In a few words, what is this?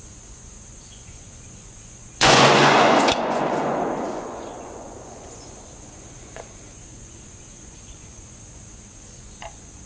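rifle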